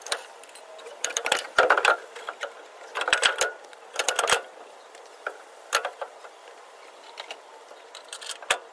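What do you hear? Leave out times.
Ratchet wrench on a long extension clicking rapidly as it turns a rear leaf-spring mounting bolt on a Chevy Silverado.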